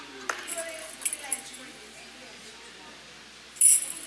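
Near quiet room tone with faint, indistinct voice sounds and a small click about half a second in, then a short hiss near the end.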